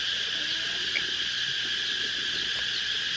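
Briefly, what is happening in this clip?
Steady chorus of insects droning, like crickets or cicadas, with scattered light clicks and taps as chopsticks handle snail shells on a metal tray.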